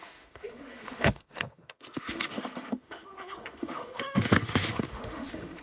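Teenagers' voices and laughter in the background, broken by several sharp knocks and rubbing on the phone's microphone as it is handled, loudest about four and a half seconds in.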